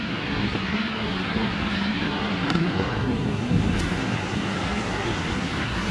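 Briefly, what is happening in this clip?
Wind buffeting the microphone: a steady rushing hiss with a low rumble underneath.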